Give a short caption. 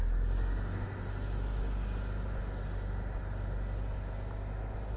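Transit bus pulling away.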